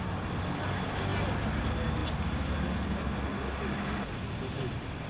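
City street traffic noise: a steady hum of passing cars, with a deeper vehicle rumble in the middle that drops away about four seconds in, and people's voices faint underneath.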